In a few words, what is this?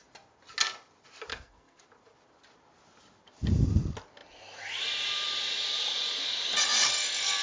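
mitre saw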